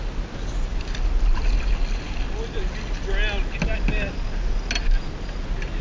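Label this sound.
wind and water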